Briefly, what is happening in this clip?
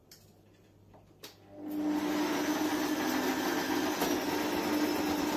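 Kenwood Prospero kitchen machine running its food processor attachment with the slicing disc, shredding cabbage fed down the tube.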